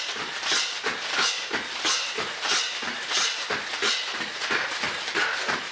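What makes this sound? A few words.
breathing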